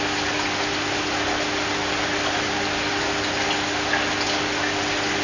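Reef aquarium running: a steady fizz and trickle of circulating water over a constant low hum from the tank's equipment, with a few small drip-like ticks.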